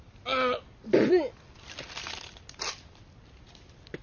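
A man's pained coughing and groaning: two short voiced groans in the first second and a half, then breathy exhalations.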